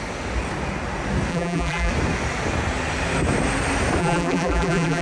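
Traffic noise from road vehicles mixed with wind buffeting the microphone, getting louder about three and a half seconds in.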